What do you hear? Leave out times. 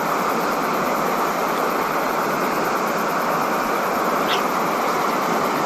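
Steady rushing of swift river water.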